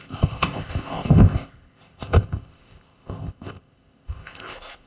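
Clattering knocks and handling noise as the camera is picked up and repositioned, loudest about a second in. This is followed by a few short scattered rubbing sounds and clicks.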